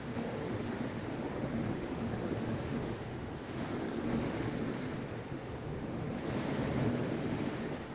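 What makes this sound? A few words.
sea waves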